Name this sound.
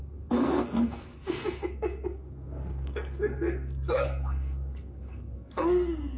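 crunching and voices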